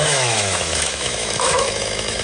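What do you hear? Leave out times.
Gas chainsaw cutting into a felled birch trunk.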